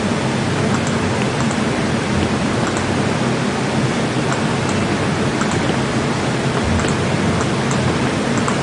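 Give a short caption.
Steady hiss of open studio microphones, with a few faint ticks.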